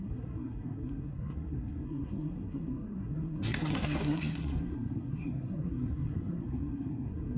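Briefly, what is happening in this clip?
A redfish blowing up on a walk-the-dog topwater spook lure.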